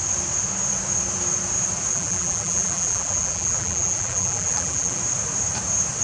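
Insects trilling in one steady, high-pitched tone, over a low background hum. Two faint clicks come near the end as the M84 scope's turret screw is tightened.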